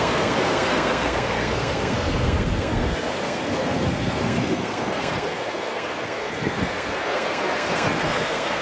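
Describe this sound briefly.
Small Caribbean surf breaking and washing up a sandy beach, a steady rush that swells and eases as waves come in. Wind buffets the microphone with low rumbles now and then.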